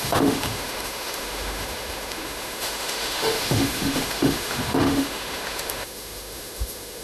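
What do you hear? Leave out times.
Ulundu vadai (urad dal) batter balls deep-frying in hot oil: a steady sizzling bubble.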